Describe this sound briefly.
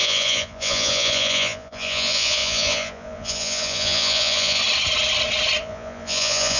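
Turning tool cutting a spinning wooden spindle on a wood lathe: a rough scraping hiss broken by many short gaps, over the lathe's steady motor hum.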